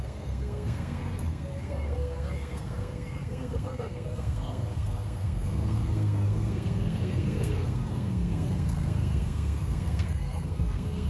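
Street traffic: a steady low engine rumble, with a motor vehicle passing close by and loudest from about five and a half to eight and a half seconds in.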